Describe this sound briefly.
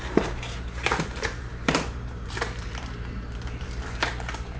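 Cardboard box being handled and opened by hand: scattered sharp taps and knocks.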